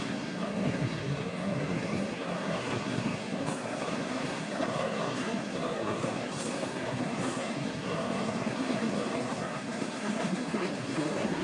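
Florida East Coast Railway double-stack intermodal freight cars rolling steadily past at a grade crossing: a continuous loud rumble of steel wheels on rail with some high wheel squeal. The crossing bells ring under it.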